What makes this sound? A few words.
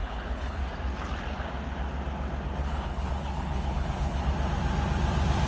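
diesel train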